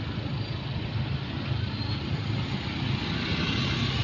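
Motor scooter engines running at low speed in slow, crowded traffic: a steady low hum.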